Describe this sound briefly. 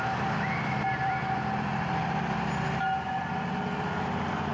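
Fire engines driving slowly past, their engines running with a steady low hum.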